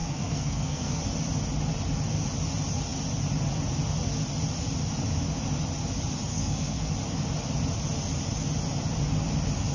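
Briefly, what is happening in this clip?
Spray booth ventilation running steadily, with the high hiss of a compressed-air spray gun spraying clear coat onto car panels.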